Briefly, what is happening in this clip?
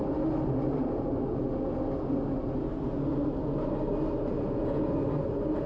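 Detroit People Mover automated train, driven by linear induction motors, running along its elevated track: a steady rumble of the car on the rails.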